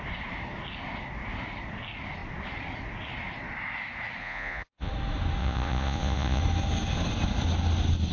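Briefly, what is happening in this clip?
High Speed Train (Class 43 HST) sets passing, in three cut-together clips. First the rumble of Mk3 coaches with a steady high wheel squeal. After an abrupt cut, a power car runs through fast with a squeal and an even clatter of wheels over the rail, and after another cut comes loud low rumble with uneven bangs.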